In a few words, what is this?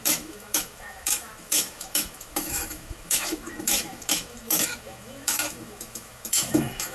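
spoon and pan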